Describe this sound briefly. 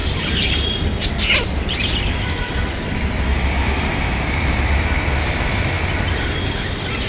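Budgerigars calling: soft drawn-out whistles and short sharp chirps.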